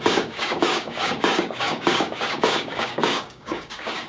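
Hand plane taking repeated short strokes across the end of a board clamped in a mitre planing jig, cutting a 45-degree mitre, with rasping scrapes about two a second. The strokes weaken in the last second.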